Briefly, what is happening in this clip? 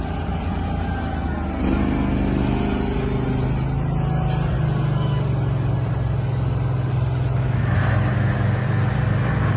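Diesel engines of an asphalt paver and a small double-drum roller running steadily as the crew lays and compacts fresh asphalt.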